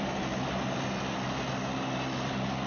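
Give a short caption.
Lockheed Hercules turboprop engines running steadily with their propellers turning. The sound is an even drone.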